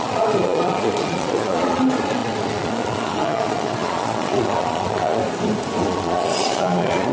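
Shopping-mall ambience: indistinct voices echoing in a large indoor hall, over a steady splashing hiss of water from an indoor fountain.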